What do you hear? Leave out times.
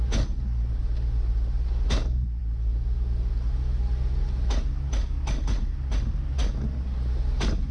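Jeep Wrangler engine running steadily at trail-crawling speed, with dozens of sharp knocks at irregular intervals, some in quick clusters. The knocking fits the banging the owner blames on an improperly installed Aussie lunchbox locker in the Dana 35 rear axle.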